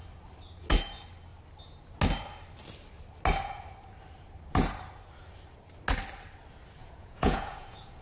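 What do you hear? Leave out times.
Axe blows chopping into the trunk of a standing pine tree.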